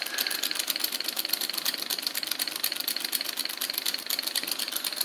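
Homemade two-cylinder solenoid engine running: its 12-volt solenoids pull the pistons while the push rods and roller rockers click in a fast, even rhythm.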